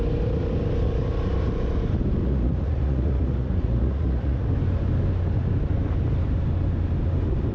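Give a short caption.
Honda CB750 Hornet's parallel-twin engine running steadily at a constant road speed, with wind noise on the helmet microphone.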